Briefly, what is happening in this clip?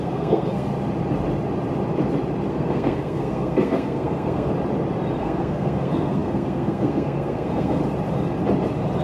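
Heisei Chikuho Railway diesel railcar running steadily, heard from inside the passenger cabin: an even rumble of engine and wheels on rail, with a few sharp clicks along the way.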